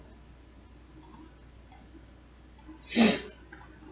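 A few soft, scattered computer mouse clicks as segments are marked in imaging software on a computer. One louder, brief noise comes about three seconds in.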